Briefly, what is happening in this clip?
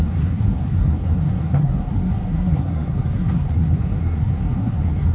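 Steady low hum inside a train carriage standing at a platform, with a faint steady whine above it and a couple of faint clicks.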